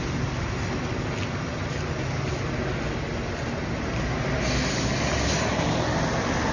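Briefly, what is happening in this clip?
Diesel engines of heavy street-works vehicles, a wheeled excavator and a dump truck, running steadily as a low drone.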